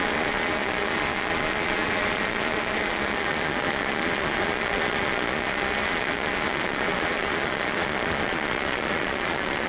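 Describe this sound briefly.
FPV model aircraft in flight, heard through its onboard camera: a steady rush of wind and propeller noise.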